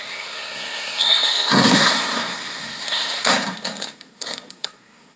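Traxxas Slash 4x4 VXL RC truck's brushless electric motor whining as it speeds up, then a loud thud about two seconds in and a second sharp crash about a second and a half later as the truck lands off the jump and flips over, followed by a few lighter knocks. The sound stops shortly before the end.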